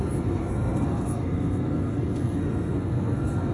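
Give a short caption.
Steady jet airliner cabin noise in flight: the engines and rushing airflow heard from inside the passenger cabin, a constant low rumble.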